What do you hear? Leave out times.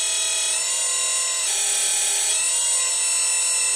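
Hydraulic gear pump of an RC Hidromek excavator running with a steady whine. The whine steps up and back down in pitch several times as the load changes. The tank is still short of oil, the condition behind its cavitation.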